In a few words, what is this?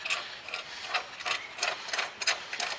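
nuts and bolts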